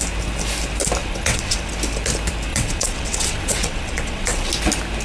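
Typing on a computer keyboard: irregular, fairly faint key clicks as code is entered, over a steady low hum.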